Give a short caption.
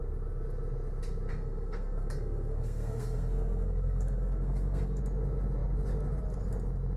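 Inside a New Routemaster diesel-electric hybrid bus on the move: a steady low engine drone and ride rumble.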